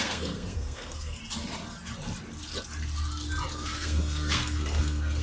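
Pig-barn ambience in a farrowing pen: a steady low hum that grows louder about three seconds in, with a few short scraping and rustling noises.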